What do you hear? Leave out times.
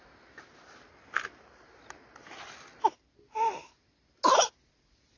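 A person coughing.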